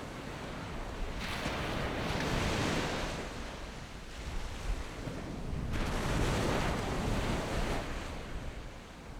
Sound wave, In the beach
Zoom H6 +Rode NT4
15 October, 14:11